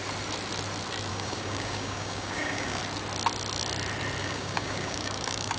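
Lock pick working the pins of a five-pin brass rim cylinder: a handful of faint, sparse ticks, the clearest a little past halfway, over a faint steady hum.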